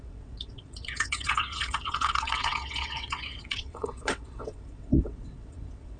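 Tea poured into a small white porcelain cup, a splashing trickle lasting about three seconds. It is followed by a sharp clink and then a dull knock as tea ware is set down.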